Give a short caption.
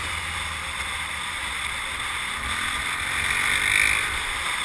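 Wind rushing over the microphone with road noise during a fast descent down a mountain road.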